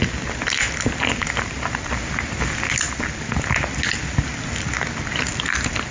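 A banana being peeled by hand: faint tearing of the peel with scattered small clicks and crackles, the sharpest near the start and about three seconds in.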